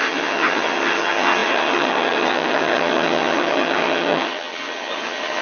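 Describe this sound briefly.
Freight cars of a manifest train rolling past close by, the steel wheels clicking rhythmically over rail joints above a steady rumble.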